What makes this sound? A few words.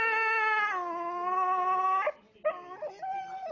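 dog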